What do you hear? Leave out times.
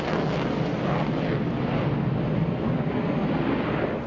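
Loud, rushing jet noise from a General Dynamics F-111's twin TF30 afterburning turbofans as it takes off and climbs away.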